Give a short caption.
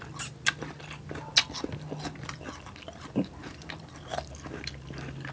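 Close-miked mukbang eating sounds.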